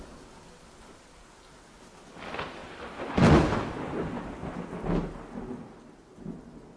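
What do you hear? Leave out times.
Thunderstorm: steady rain with rolling thunder.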